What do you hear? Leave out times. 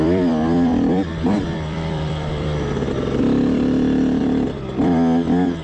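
85cc two-stroke dirt bike engine running hard. Its pitch climbs and falls again and again as the throttle is opened, shifted and chopped, with brief dips when the throttle is rolled off.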